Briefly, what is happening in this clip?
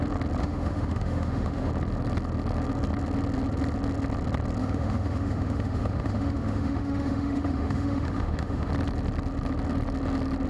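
Yamaha V Star 1300 V-twin motorcycle cruising at a steady highway speed. Its engine note holds nearly level under wind and road noise.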